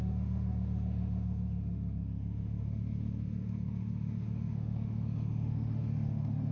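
Lamborghini Huracán's naturally aspirated V10 engine running steadily at idle or low revs, a deep even hum with no revving.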